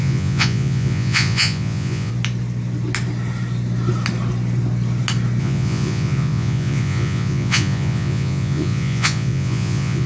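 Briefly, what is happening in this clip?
Peacock mantis shrimp striking a crab's shell with its club-like raptorial claws: about ten sharp clicks at irregular intervals.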